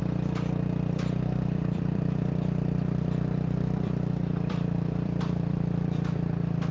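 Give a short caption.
An engine running steadily: an unbroken low drone, with scattered sharp clicks and rattles over it.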